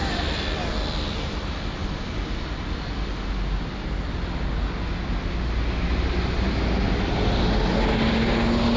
Gongyuan Rd., Zhongzheng Dist., Taipei City - Traffic Sound
In the park entrance, Traffic Sound
18 August, 17:13